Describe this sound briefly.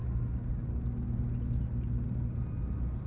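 Steady low motor hum.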